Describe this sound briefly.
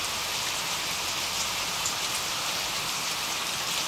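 Steady rain falling, a faint even hiss with scattered small drop ticks.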